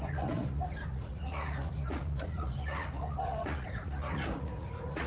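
Hens clucking, with several sharp knocks and cuts of a cleaver slicing the skin off a pineapple on a wooden chopping board.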